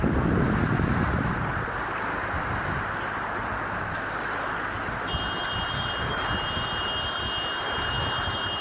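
Wind buffeting the microphone over choppy water washing against a rocky shore. From about halfway through a thin, steady high tone sounds, cutting off near the end.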